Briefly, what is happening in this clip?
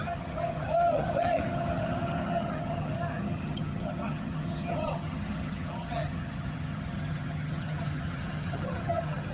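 Truck engine running under load as it tows a dragster out of a muddy ditch on a strap.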